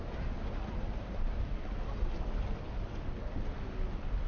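Sea surf and wind buffeting the microphone, a steady loud rumbling roar, with faint voices in the background.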